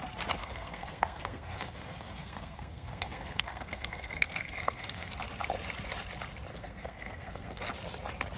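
A dog and puppies crunching dry kibble from plastic bowls: irregular small clicks and crackles of chewing, over a steady low rumble.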